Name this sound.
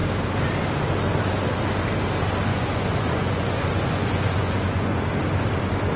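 boat engine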